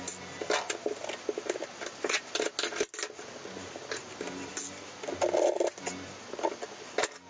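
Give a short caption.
Intermittent clicks, taps and light scrapes of porcelain floor tiles and a small metal hand tool as tiles are set and adjusted in thinset.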